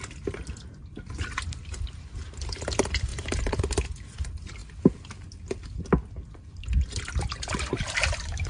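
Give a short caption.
Water splashing and dripping in irregular spurts and clicks.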